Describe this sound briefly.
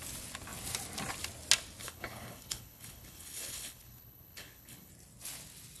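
Dry fern fronds rustling and crackling as they are handled and pulled out during pruning, with occasional sharp snips of pruning shears.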